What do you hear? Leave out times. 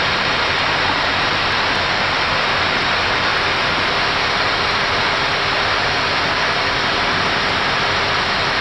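Steady, even hiss inside an Airbus A319 cockpit in flight: the rush of air around the nose and the air-conditioning.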